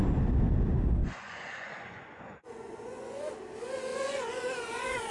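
Loud rumble of tyre, road and wind noise at the wheel of a Tesla Model S Plaid braking hard, cut off sharply about a second in. From about two and a half seconds in to near the end, a high-speed camera drone's propellers whine, their pitch wavering up and down.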